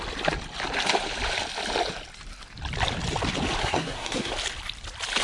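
Water sloshing and trickling, with uneven swells and small splashes.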